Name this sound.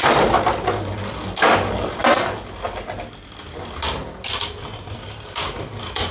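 spinning top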